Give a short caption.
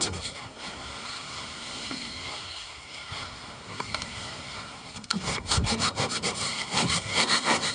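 A plastic squeegee rubbing a vinyl paint-mask stencil flat against a truck's steel door, in quick back-and-forth scraping strokes.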